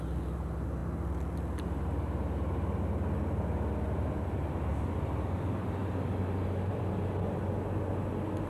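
A boat motor drones steadily and low, with the lowest part of the hum dropping away a little past halfway.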